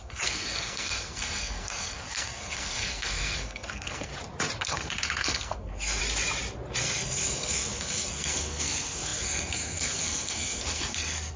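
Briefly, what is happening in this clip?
Aerosol spray-paint can spraying in a steady hiss, broken into repeated bursts by short pauses.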